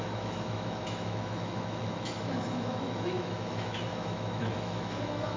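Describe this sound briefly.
Cutlery clinking and scraping on plates during a meal.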